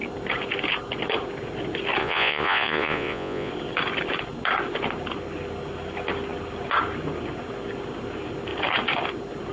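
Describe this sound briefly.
A cat eating Iams tuna and herring food from a foil tray.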